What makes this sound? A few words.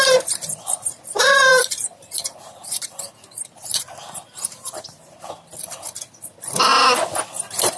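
sheep shears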